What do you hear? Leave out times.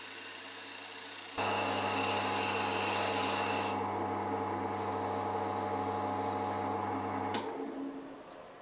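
A few light knocks.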